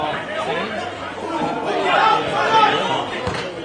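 Indistinct chatter: several voices talking over one another close to the microphone.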